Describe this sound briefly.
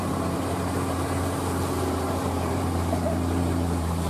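Heavy diesel truck engine labouring up a steep grade while hauling a shipping container.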